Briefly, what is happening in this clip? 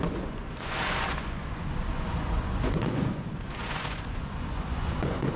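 Distant fireworks display.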